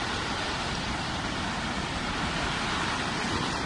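Steady ocean surf washing over shoreline rocks, with wind rumbling on the microphone.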